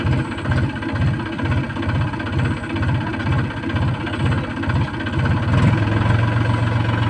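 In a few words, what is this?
tractor engine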